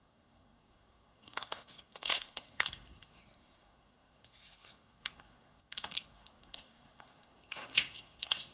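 Small clear plastic bag crinkling and rustling in handling, in several short bursts, while tiny pixie stones are picked out of it.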